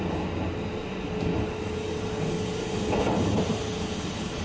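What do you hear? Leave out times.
Kintetsu 23000 series Ise-Shima Liner electric train running.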